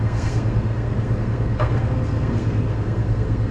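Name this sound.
wiffle ball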